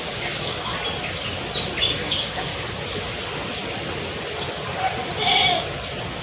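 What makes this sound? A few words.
animal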